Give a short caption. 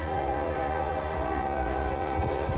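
Air horn of an approaching diesel freight locomotive, the lead CSX SD40-2, sounding one long chord of several tones.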